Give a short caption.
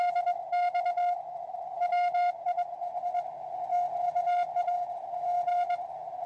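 Morse code (CW) tone from a homebuilt, customised Small Wonder Labs SW20 20 m transceiver: a single pitch of about 700 Hz keyed on and off in quick dots and dashes over steady receiver hiss.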